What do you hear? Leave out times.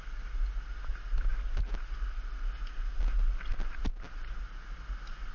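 Wind rumbling on the microphone of a GoPro carried on a moving bicycle, with a few sharp knocks as the bike jolts over the pavement.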